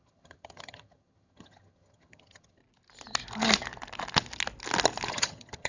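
Foil Pokémon card booster pack crinkling as it is handled and opened by hand: a few faint rustles at first, then loud, crackly crinkling from about two and a half seconds in.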